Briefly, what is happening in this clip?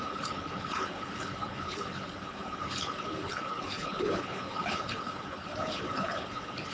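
Wet eating sounds: fingers pulling apart slimy raw fish flesh and a mouth chewing it.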